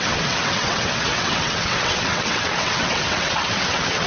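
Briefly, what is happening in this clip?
Heavy hailstorm: hail pelting down in a dense, steady hiss, with frequent sharp ticks from individual hailstones striking.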